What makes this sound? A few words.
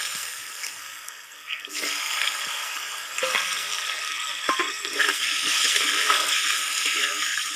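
frying potatoes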